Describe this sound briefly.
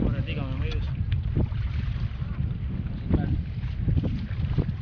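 Strong wind buffeting the microphone on an open boat over choppy water, a loud, steady low rumble.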